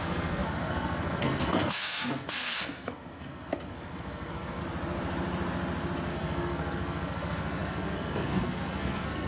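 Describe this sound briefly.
Semi-automatic PET bottle blowing machine running with a steady mechanical hum.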